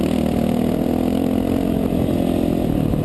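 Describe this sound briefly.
Dirt bike engine running hard while riding, its note climbing and falling with the throttle.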